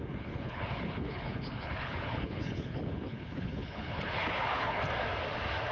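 Jet engines of an Airbus A330-243, Rolls-Royce Trent 700 turbofans, heard as the airliner rolls out along the runway after landing. The engine noise is steady over a low rumble and grows louder about four seconds in.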